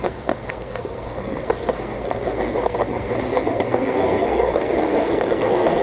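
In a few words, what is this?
skateboard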